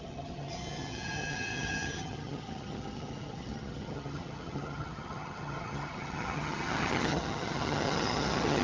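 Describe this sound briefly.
JR Central 313 series 8000 electric multiple unit passing through without stopping.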